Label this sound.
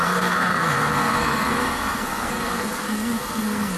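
snow sliding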